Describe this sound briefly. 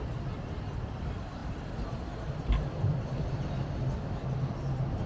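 Low, steady engine rumble of a motor yacht passing close below.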